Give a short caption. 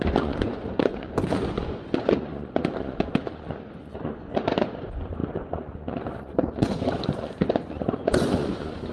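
Aerial fireworks going off in a rapid, irregular string of bangs and pops as shells burst overhead.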